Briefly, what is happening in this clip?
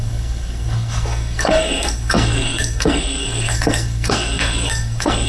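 Steel cab-corner panel being run through a bead roller's dies to roll its flange edge round.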